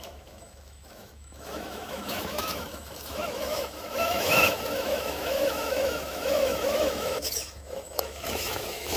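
RC4WD Trailfinder 2 scale crawler truck's small electric motor and gearbox whining and wavering in pitch, with its tyres scraping and grinding over rocks. The sound starts about one and a half seconds in, with a few sharp clicks near the end.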